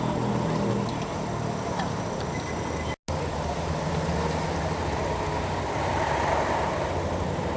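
Steady outdoor street noise, a low rumbling hum under a hiss, cut by two brief dropouts in the recording, about three seconds in and again near the end.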